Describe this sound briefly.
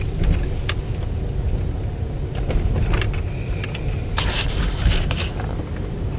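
Low, steady rumble inside a moving car's cabin.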